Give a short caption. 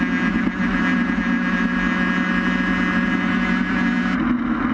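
Vehicle running at speed, heard close to its front wheel.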